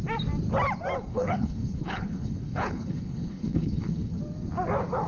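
Sled dogs yipping and barking in short, excited bursts: a cluster early on, a couple of single calls, then another cluster near the end. Under them runs a steady low rush of wind noise on the microphone.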